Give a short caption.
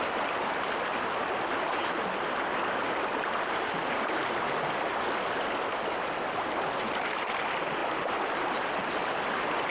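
Rushing river current: a steady, even wash of flowing water, broken by a few brief clicks.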